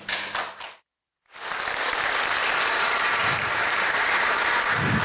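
An audience applauding. It starts about one and a half seconds in, after a brief gap of dead silence.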